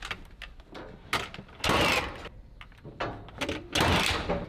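Framing nailer firing nails into framing lumber: three sharp shots, about two seconds in, about four seconds in and just before the end, with lighter clicks and knocks of the tool and board before the first.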